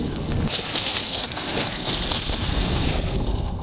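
A surfer's arms paddling a surfboard through the ocean, with water splashing and rushing over and past the board. The splashing grows louder about a second in and eases near the end.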